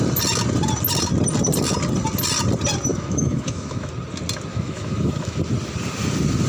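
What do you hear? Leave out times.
Bicycle ride heard from a handlebar-mounted camera: steady wind and road rumble with frequent sharp rattles and clicks from the wire front basket and frame over bumps.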